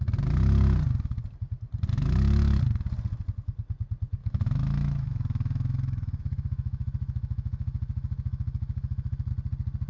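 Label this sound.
engine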